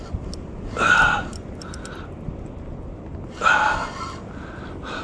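A man breathing hard in short, loud gasps and exhales while fighting a hooked fish on rod and reel, two strong breaths and several softer ones, over a steady low rumble.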